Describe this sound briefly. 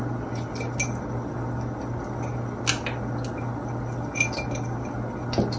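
Light, scattered clicks and taps of a small glass dish being shaken and tapped as chopped onion is emptied out of it into a stainless steel mixing bowl of raw ground meat.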